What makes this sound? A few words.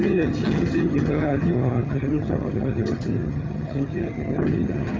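city bus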